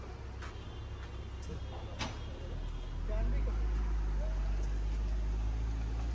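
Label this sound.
car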